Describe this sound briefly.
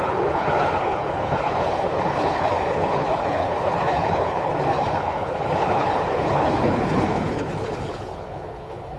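Steam-hauled passenger train passing at speed: the rumble of the locomotive and coaches builds up, peaks with wheels clattering over the rail joints.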